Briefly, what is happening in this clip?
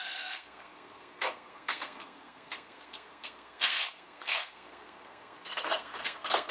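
Hand-tool work on a bare engine: scattered metallic clicks and knocks.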